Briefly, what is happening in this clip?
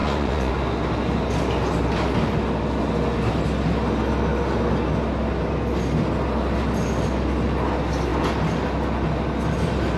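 Train running along the line, heard from on board: a steady rumble and rattle of wheels on rails.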